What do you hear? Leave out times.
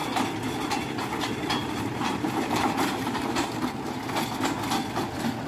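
Tractor diesel engine running and driving a rear-mounted PTO auger post hole digger as it bores into dry soil. The engine noise is steady, with frequent rattling clicks and knocks throughout.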